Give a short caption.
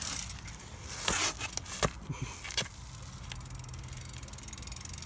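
BMX bike ridden on rough concrete: tyres rolling and scuffing, the bike rattling, with several sharp knocks from the bike.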